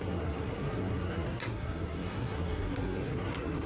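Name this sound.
machine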